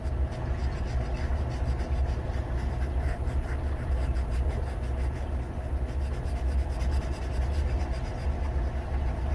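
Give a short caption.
Acrylic paint marker tip dabbing and scratching against a small wooden part, a run of faint fine ticks over a steady low hum.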